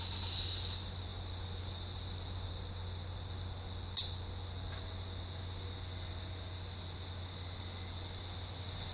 Station North Mews, Baltimore, MD, USA - Bug light
There is an electric bug light that killed a couple bugs during the recording, with cars and other sounds in the back.